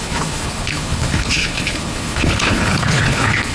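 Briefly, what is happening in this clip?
A kitten batting at a plastic circular ball-track cat toy: faint scattered clicks and rattles of the ball and paws on the plastic, coming in a few short flurries.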